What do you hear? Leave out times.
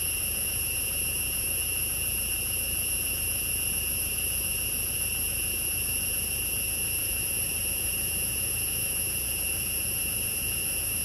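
A steady, unbroken, high-pitched chorus of forest insects buzzing, with a low rumble underneath.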